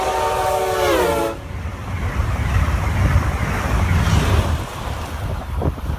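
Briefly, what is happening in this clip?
Amtrak Acela Express high-speed train sounding its multi-tone horn as it passes at speed.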